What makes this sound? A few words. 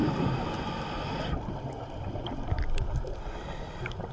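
scuba bubbles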